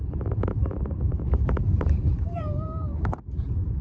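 Car cabin road noise: a steady low rumble with scattered clicks, and a short wavering hum about two and a half seconds in.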